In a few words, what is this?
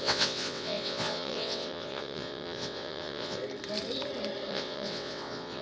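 candy wrapper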